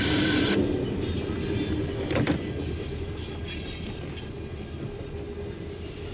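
Loaded coal train's cars rolling past on the rails. A high wheel squeal stops about a second in, a single clunk comes about two and a half seconds in, then a steady rumble slowly fades.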